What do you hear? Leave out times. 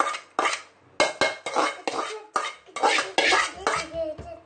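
Rice being scraped out of a metal bowl into a cooking pot.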